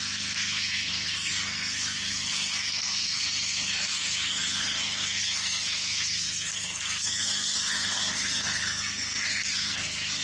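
Steady high-pitched outdoor hiss with no distinct events, swelling a couple of times, about three seconds in and again about seven seconds in.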